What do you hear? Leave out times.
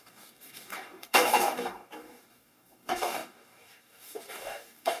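Pots and utensils clattering.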